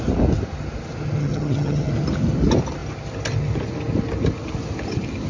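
John Deere combine running steadily, with wind buffeting the microphone and a few sharp knocks in the middle.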